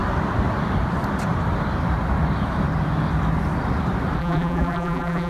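Steady outdoor ambience of distant road traffic: a continuous low rumble and hiss with a faint click about a second in.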